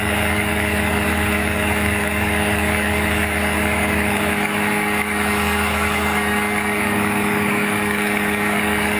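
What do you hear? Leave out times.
Gyrocopter engine and pusher propeller running steadily in flight, with wind noise over the open cockpit.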